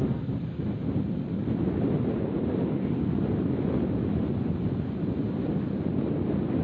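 Wind rushing on the microphone of a Honda XRM 125 motorcycle riding along at road speed: a loud, steady, low rush of noise. The audio cuts out for a moment near the end.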